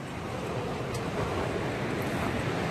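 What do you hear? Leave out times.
Sea surf washing on the shore with wind buffeting the microphone.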